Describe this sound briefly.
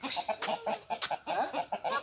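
Several chickens clucking, their short calls overlapping in quick succession.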